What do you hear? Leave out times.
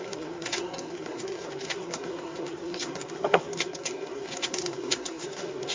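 Masking tape and gloved hands working over a leather sneaker's upper: many irregular light clicks, taps and rustles, a few louder ones, over a steady low hum.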